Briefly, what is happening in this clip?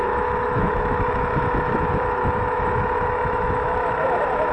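Twin electric motors and propellers of a radio-controlled Canadair CL-415 model flying boat running with a steady whine.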